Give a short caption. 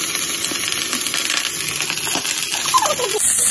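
Sliced ginger and onion sizzling in hot oil in a nonstick wok, stirred with a wooden spatula that taps and scrapes the pan.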